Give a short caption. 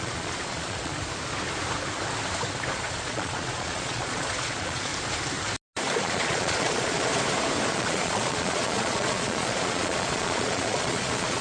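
Steady rushing noise with no distinct events.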